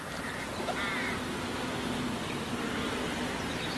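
A steady low buzzing hum, with a short chirp about half a second in.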